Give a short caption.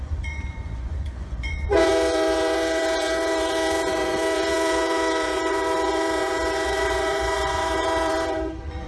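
Freight train passing behind Union Pacific and Norfolk Southern diesel locomotives.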